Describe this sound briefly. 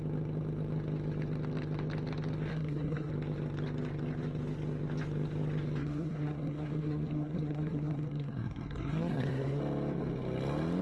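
Portable fire pump engine running steadily at low revs.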